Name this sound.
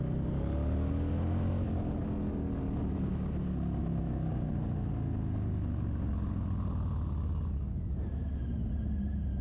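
motorcycle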